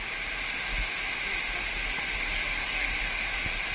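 Whitewater of a river rapid rushing steadily, with scattered low thumps on the microphone and a louder one about a second in.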